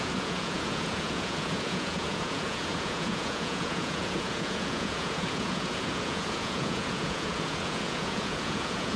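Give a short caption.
Mountain stream pouring down a rocky waterfall.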